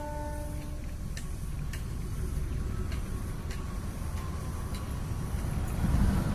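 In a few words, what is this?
train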